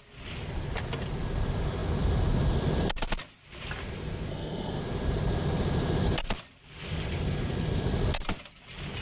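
12.7×99 mm (.50 calibre) heavy machine gun on a remote weapon station firing three short bursts of a few shots each. A steady low rumble continues between the bursts.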